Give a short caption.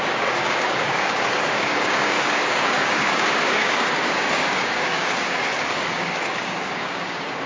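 O gauge model freight train rolling past on three-rail track: the steady rumble and rattle of metal wheels and cars.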